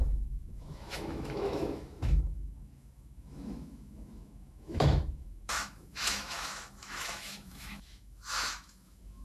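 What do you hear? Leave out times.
Armchair being moved about and set down on the floor.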